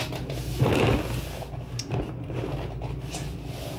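Objects being handled: one louder knock or scrape about a second in, then a few faint knocks.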